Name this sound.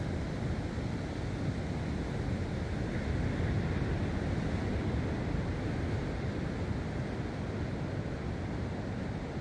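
ocean waves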